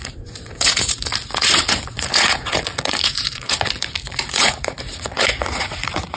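Foil wrapper of a Flesh and Blood booster pack being torn open and crinkled by hand: a run of sharp crackles starting about half a second in, with several louder rips along the way.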